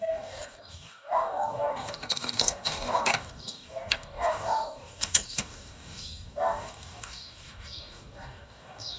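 A dog barking several times at irregular intervals, over light clicks and rustling as the engine's oil filler cap is refitted and the engine is wiped with a rag.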